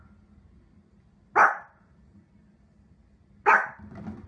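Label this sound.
dog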